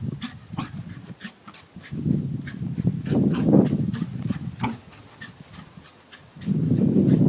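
A Lakeland Terrier running about on grass: quick, irregular soft thuds of footfalls, with stretches of low rumbling in the middle and near the end.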